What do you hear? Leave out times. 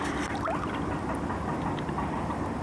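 Water sloshing over a steady outdoor background as a pike is let go back into the lake.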